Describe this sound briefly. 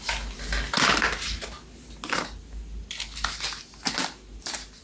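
A cardboard watch box being handled and opened: scattered rustles, crinkles and light knocks.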